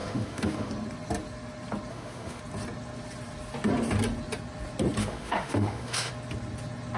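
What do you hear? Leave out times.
Wooden spoon scraping and knocking against a disposable aluminium foil pan as chicken drumsticks are turned, over a steady low hum.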